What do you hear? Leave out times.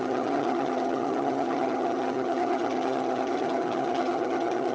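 Drill press motor running at a steady hum while a small bit drills a pilot hole in metal under very light feed pressure.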